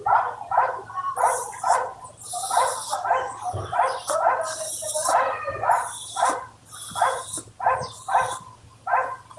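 A dog barking in a long, steady series of short barks, about two a second.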